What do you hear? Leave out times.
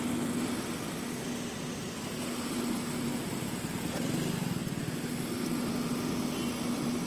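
Street traffic, with a vehicle engine idling as a steady low hum throughout.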